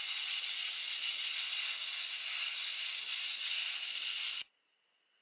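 Loud steady hiss that cuts off suddenly about four and a half seconds in.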